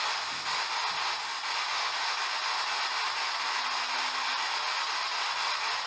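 Steady hiss of radio static from a spirit box, the scanning radio used for EVP sessions. A brief faint low tone comes through about three and a half seconds in.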